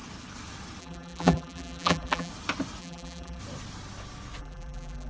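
A car's front door being opened: one sharp click of the handle and latch, then three lighter clunks in quick succession as the door swings open.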